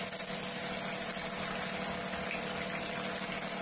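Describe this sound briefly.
Sliced onions frying in hot oil in a wok, a steady sizzle as they are stirred, over a steady low mechanical hum.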